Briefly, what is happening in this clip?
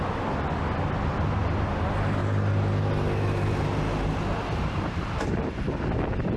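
Road and traffic noise heard from a moving sightseeing bus in city streets.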